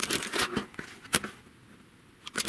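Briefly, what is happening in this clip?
Rotary cutter blade rolling through a sewn cotton strip set against an acrylic ruler on a cutting mat, with the ruler and cut fabric pieces shifted between cuts. It comes as three short bursts of cutting and handling noise.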